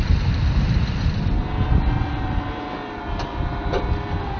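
Heavy low rumble of an LAV-25 eight-wheeled armored vehicle's diesel engine running. About a second in, a steady whine that wavers slightly in pitch joins it, with a couple of faint clicks near the end.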